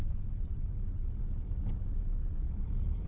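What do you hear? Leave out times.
Car driving slowly along a road, heard from inside the car: a steady low rumble of engine and tyres.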